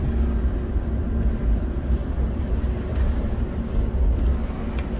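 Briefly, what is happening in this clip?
Inside a Class 710 electric train: a steady low rumble and hum.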